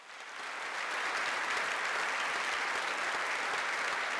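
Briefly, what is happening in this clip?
Concert audience applauding after an orchestral piece.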